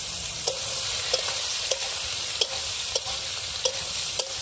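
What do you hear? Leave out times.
Soybean chunks frying in hot mustard oil in a kadai: a steady sizzle.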